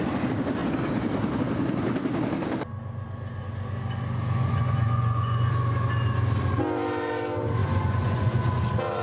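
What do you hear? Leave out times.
A double-stack freight train rolling past, wheels clattering on the rails.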